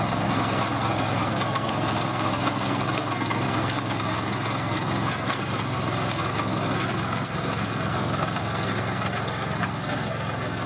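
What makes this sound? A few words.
walk-behind tractor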